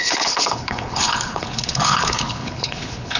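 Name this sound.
hand tools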